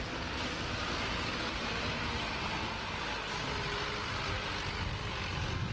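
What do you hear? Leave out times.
A Mitsubishi light dump truck, laden with soil, driving slowly along a dirt road: steady engine noise under a constant rushing hiss.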